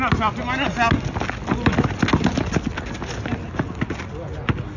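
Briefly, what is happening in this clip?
A basketball bouncing on an outdoor asphalt court: sharp single bounces at uneven intervals.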